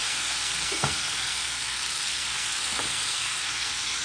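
Chicken frying in a pan as cut potato sticks are tipped in: a steady sizzle, with a faint knock about a second in and another about three seconds in.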